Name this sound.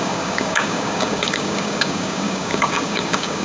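clicks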